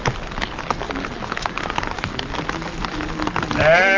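Rain pattering with scattered drips, then near the end a sheep bleats loudly with a wavering, quavering call.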